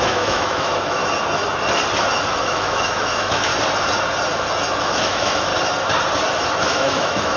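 Steady running noise of a stainless steel slat-chain conveyor and heat-shrink labelling line, with a few faint clicks along the way.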